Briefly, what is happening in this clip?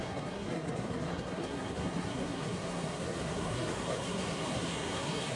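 Diesel locomotive engine running in a rail yard.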